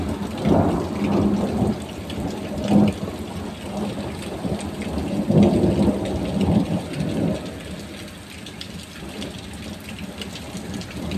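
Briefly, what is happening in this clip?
Heavy summer rain pouring onto a tiled square.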